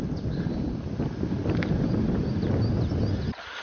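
Wind buffeting the camera microphone, a loud, ragged low rumble that cuts off abruptly about three and a half seconds in. Faint high bird chirps sound above it.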